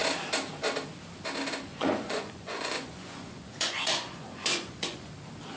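A toddler's wet, soapy hands clapping together and slapping at bath foam and water: about a dozen short, sharp, irregular smacks, with quiet gaps between them.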